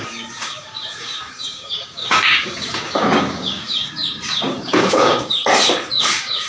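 Chickens clucking with many short, high, falling chirps, and a few louder calls. The sharp click of a pool shot comes about two and a half seconds in.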